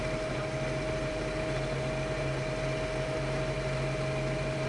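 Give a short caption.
Engine-driven welding machines running under load with a steady hum, under the hissing crackle of stick-welding arcs on a 12-inch pipe branch joint.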